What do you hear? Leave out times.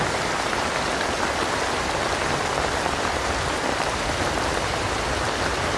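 Steady heavy rainstorm, an even hiss of rain falling on surfaces.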